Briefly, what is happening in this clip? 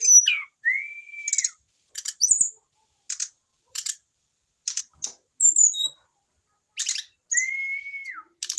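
Brown-chested jungle flycatcher singing: a long, rapid run of short, sharp high chirps and clicking notes.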